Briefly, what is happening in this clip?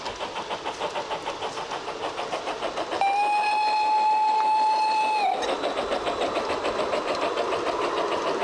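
G-scale model trains running on garden track, wheels rolling and clicking quickly over the rail joints.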